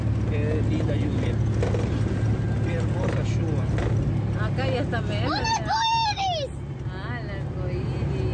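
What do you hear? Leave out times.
Small motorhome's engine running with a steady low drone inside the cab while driving in the rain, with indistinct voices over it.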